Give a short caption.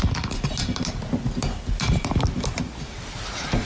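Handling noise from a phone camera being moved and repositioned.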